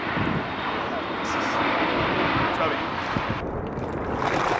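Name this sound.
water splash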